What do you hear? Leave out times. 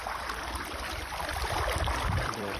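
Water rushing and splashing along the hull and wake of a yacht under way, with wind buffeting the microphone.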